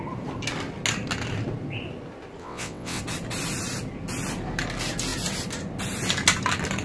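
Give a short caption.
Aerosol spray paint can hissing in many short bursts.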